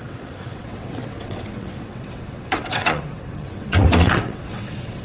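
Interior door being shut: a few light clicks, then a heavy thump as it closes about four seconds in.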